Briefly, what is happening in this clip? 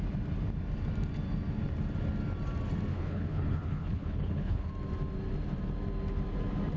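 Scania coach in motion, heard from inside the cabin near the rear: steady engine drone and road noise.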